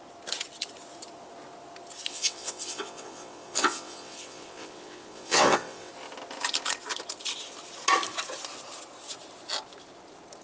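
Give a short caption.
Plastic fuel injector electrical connectors being unclipped by a gloved hand: scattered small clicks and rattles.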